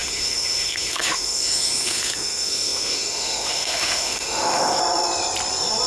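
Green iguana biting and chewing leaves: a few crisp snaps over a steady high-pitched insect drone of tropical forest.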